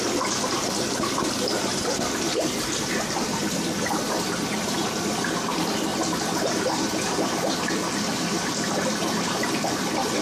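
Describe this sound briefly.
Steady trickling and bubbling of aquarium water from the tank's filtration or aeration, with small crackles of bursting bubbles running through it.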